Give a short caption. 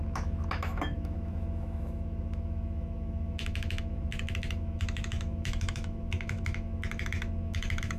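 Custom TKL mechanical keyboard with Cherry MX Hyperglide Black linear switches, an aluminium plate, o-ring mount, copper bottom and GMK keycaps.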